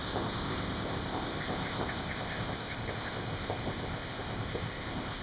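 Steady mechanical rumble and hiss of a river-rapids raft ride's conveyor lift carrying a round raft uphill.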